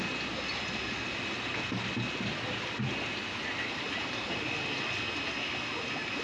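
Steady hum and rush of aquarium aeration, air pumps driving bubbling sponge filters, under a faint steady high whine, with a few dull low thumps about one and a half and two and a half seconds in.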